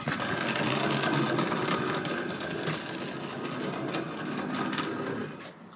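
G-scale battery-electric model locomotive pulling away: its motor and gears start suddenly with a whir, and the wheels tick and rattle over the track, fading as it moves off.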